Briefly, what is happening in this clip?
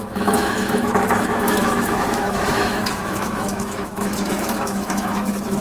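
Residual coolant trickling steadily out of the lower hose outlet of an old, leaky radiator as it drains.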